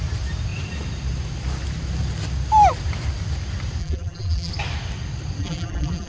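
A young macaque gives one short, clear whimpering call that falls in pitch, about two and a half seconds in, over a steady low rumble.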